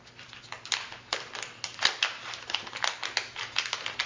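Crinkling and crackling of a foil pouch being handled and opened by hand: a rapid, irregular run of sharp crackles.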